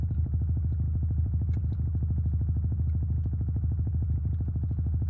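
Car engine idling, a steady low hum with a fast even pulse, heard from inside the cabin.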